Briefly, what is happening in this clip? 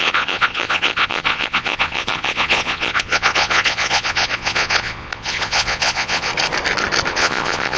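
A hand file rasping rapidly back and forth across the edge of a PVC pipe bow tip, rounding off the sharp edges.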